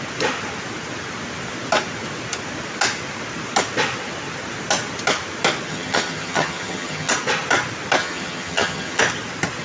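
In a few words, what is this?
bamboo chopping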